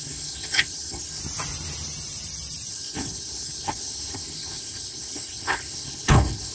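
Scattered light taps of hand tools working on wooden door trim, with one sharp, loud knock about six seconds in. A steady high-pitched insect drone runs underneath.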